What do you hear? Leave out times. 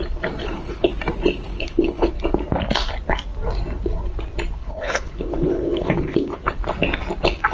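Close-miked chewing and biting: a person eating, with many short, crackly mouth sounds.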